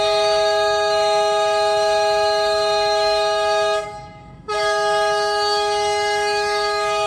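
Horn of an Indian Railways ALCO diesel locomotive sounding a steady chord of several notes: one long blast that breaks off about four seconds in, then a second long blast half a second later, as the train pulls out of a station halt.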